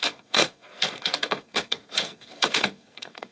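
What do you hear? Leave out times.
Steel ball-bearing rack rail clicking and clacking against the aluminium case of a rack-mount Mac Pro as it is fitted onto the side mounting nubs: an irregular run of sharp metallic clicks.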